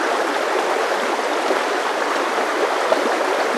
Vyžuonos, Lithuania, at abandoned watermill
River Dusyna at the remains of old watermill
Utenos rajono savivaldybė, Utenos apskritis, Lietuva